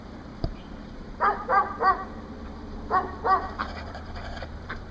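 Short animal calls: three in quick succession about one and a half seconds in, then two more about a second later.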